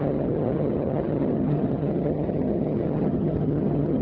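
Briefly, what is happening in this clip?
Wind rushing over an action camera's microphone in flight under a tandem paraglider: a loud, steady, low rumble of buffeting, with a faint wavering whistle at times.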